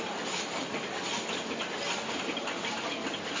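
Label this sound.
printing press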